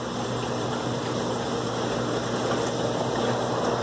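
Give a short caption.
Aquarium pumps and filters running in a fish room: a steady hum under a continuous rush of water and air.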